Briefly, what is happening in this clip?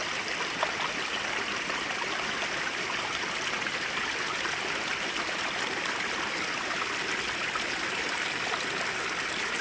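Water trickling and splashing steadily down a stone rockery cascade into a garden pond.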